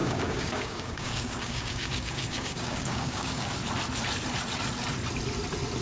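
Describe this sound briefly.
Water spraying from a sink sprayer over red scallop shells while they are scrubbed with a brush, with a few knocks of shell.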